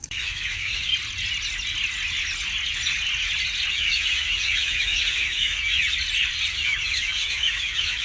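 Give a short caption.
Knife clicking against a clay bowl as green chillies are chopped, about nine sharp clicks.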